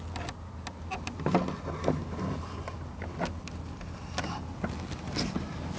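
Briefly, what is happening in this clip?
Handling noise and footsteps: irregular clicks, knocks and scrapes of a charging cable and adapter being carried and handled, over a steady low hum.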